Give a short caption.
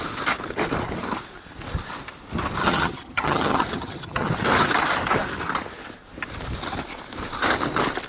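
Skis hissing and swishing through fresh powder snow, the rushing noise swelling and fading with each turn.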